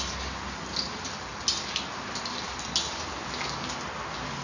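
Battered shrimp frying in hot oil in a wok: a steady sizzle with scattered sharp crackles and pops.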